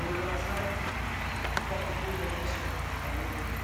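Steady rushing hiss from an AccuTrak ultrasonic leak detector's earphone output, which sounds like "an ocean of a wind", with a single sharp click about two seconds in.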